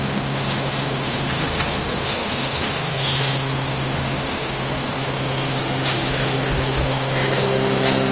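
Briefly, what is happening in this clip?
A rat terrier and a pit bull play-fighting: dog panting and scuffling in the grass under a steady low hum.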